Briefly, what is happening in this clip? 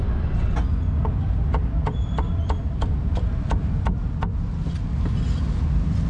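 A meat cleaver chopping roast meat on a thick round wooden chopping board.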